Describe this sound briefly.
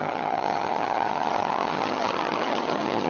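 Loud jet roar of a General Dynamics F-111's twin TF30 afterburning turbofans as it passes low and climbs away.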